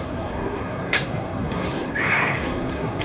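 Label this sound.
crow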